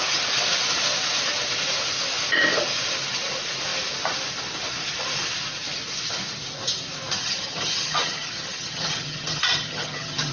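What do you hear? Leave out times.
Crab frying with a steady sizzle in a stainless steel pan over a gas burner, stirred with a wooden spatula.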